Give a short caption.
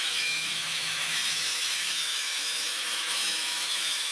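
Angle grinder cutting through a grey plastic sewer pipe: a steady, unbroken grinding hiss.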